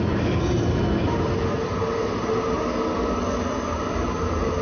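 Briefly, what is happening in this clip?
Steady low rumble and hum inside an electric limited-express train car, with a few faint steady tones over it.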